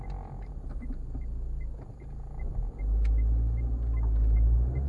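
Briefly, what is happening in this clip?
Low rumble of a car's engine and road noise heard from inside the cabin while driving, swelling louder in two long stretches.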